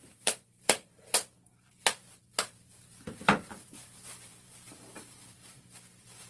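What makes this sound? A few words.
scissors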